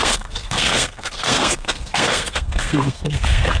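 Boots crunching on the crusty surface of thawing lake ice, in several uneven steps. There is a low rumble near the end.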